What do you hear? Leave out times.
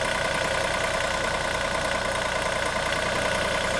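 Mini-excavator's diesel engine running steadily as the machine works its boom and bucket in loose soil.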